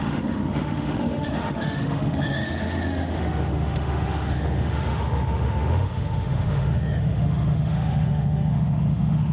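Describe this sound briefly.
Formula Offroad tube buggy's engine revving hard as it climbs a loose sand hill, paddle tyres churning sand. The revs rise and fall repeatedly.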